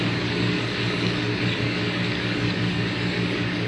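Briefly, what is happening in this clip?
Diesel engine of farm machinery running steadily at a constant speed, growing gradually quieter.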